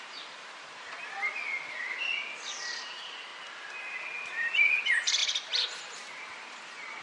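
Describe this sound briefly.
Birds chirping and singing in short whistled phrases with quick pitch glides.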